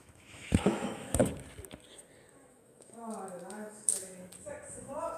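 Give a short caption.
Plastic toy capsule ball being bitten and pried at.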